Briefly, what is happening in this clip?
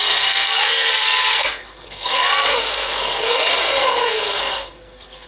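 Electric motor and hydraulic pump of a 1:14 scale RC4WD Bobcat R350 compact track loader model whining in repeated runs, about seven in all, with short gaps between them. The pitch sags and rises within each run as the hydraulics tilt the bucket.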